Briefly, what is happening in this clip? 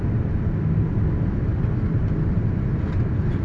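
Cabin noise inside a Boeing 787-9 airliner on descent: a steady low rumble of engines and airflow.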